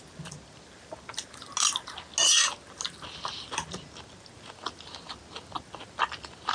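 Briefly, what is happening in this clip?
A person chewing close to the microphone while eating peas and cottage cheese.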